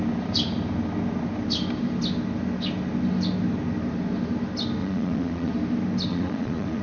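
Eurasian tree sparrow chirping: short, sharp single chirps that drop in pitch, about one a second. A steady low hum runs underneath.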